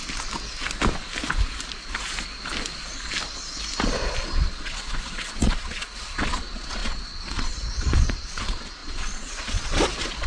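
Footsteps on a concrete forest path, landing irregularly about one to two a second, with a thin steady high-pitched tone behind them.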